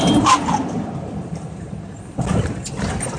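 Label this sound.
truck engine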